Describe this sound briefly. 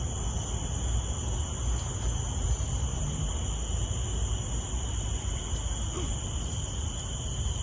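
Steady insect chorus in a tropical forest: several unbroken high-pitched drones at different pitches, over a low rumble and faint scattered ticks.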